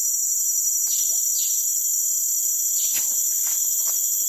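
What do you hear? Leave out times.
Steady high-pitched chorus of tropical forest insects.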